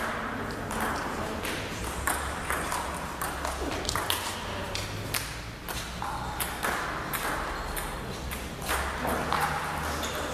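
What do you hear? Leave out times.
Table tennis balls clicking sharply off paddles and tables, many irregular taps spread through, echoing in a large sports hall, with faint voices in the background.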